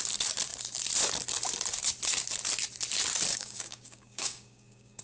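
Shiny foil wrapper of a 2015-16 Upper Deck Series 2 hockey card pack being opened and crumpled in the hands: a dense crinkling that stops about three and a half seconds in, followed by a couple of brief rustles.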